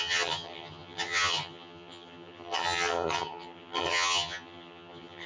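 A metal spatula scraping and stirring ridge gourd curry around a metal wok: four scrapes, each about half a second long, with a light metallic ring.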